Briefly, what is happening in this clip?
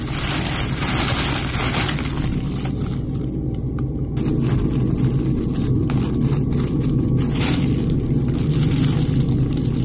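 Plastic bag crinkling and rustling as chicken marinade is kneaded inside it by hand.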